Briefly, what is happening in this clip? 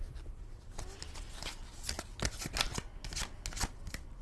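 A deck of oracle cards being shuffled by hand: a quick, irregular run of papery flicks and taps.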